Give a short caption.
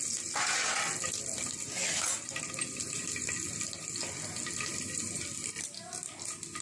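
Hot oil sizzling in a pot as dried red chillies, split lentils and small seeds fry for a sambar tempering, with a few sharp crackles from the seeds.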